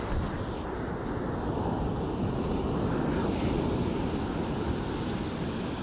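Ocean surf breaking and washing up the beach, mixed with wind buffeting the microphone; the wash swells through the middle and eases a little near the end.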